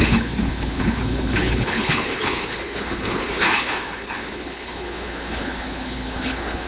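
Hitachi Zaxis 110MF excavator working a drainage ditch: its engine runs low and steady under several sharp knocks and clanks from the boom and bucket.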